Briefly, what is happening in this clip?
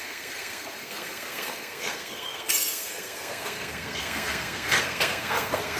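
Freight train of covered hopper cars rolling past, its steel wheels rumbling steadily on the rails.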